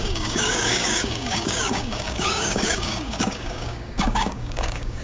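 Children's battery-powered ride-on quad whirring as it drives over grass, its electric motor and gearbox running steadily, with many short squeals that slide up and down in pitch.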